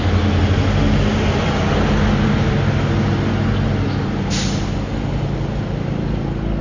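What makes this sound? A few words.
vehicle engine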